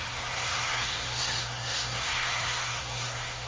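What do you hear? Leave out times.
Gravity-feed airbrush spraying primer.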